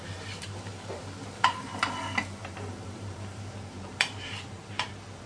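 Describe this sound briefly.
Oil sizzling in a pan of shallow-frying potato tikkis, with sharp clicks and scrapes as a metal spatula and spoon lift the patties out against the pan and onto a plate, a dozen or so times.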